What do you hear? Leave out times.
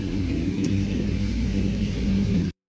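Steady hum of a running machine: a low drone with two strong steady tones.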